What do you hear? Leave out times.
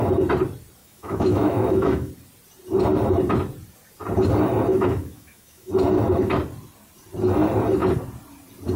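Samsung front-loading washing machine in its wash cycle.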